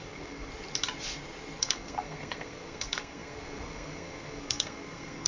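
Computer mouse clicking: about six short, sharp clicks at irregular intervals, several of them doubled, over a faint steady background hum.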